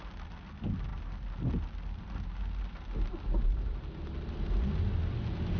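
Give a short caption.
Car driving through rain on wet city streets: a steady low road rumble under the even hiss of rain and tyres on wet tarmac.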